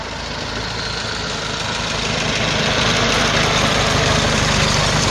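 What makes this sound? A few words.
car engine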